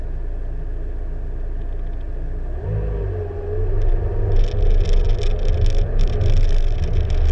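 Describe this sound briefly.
McLaren MP4-12C Spider's twin-turbo V8 idling.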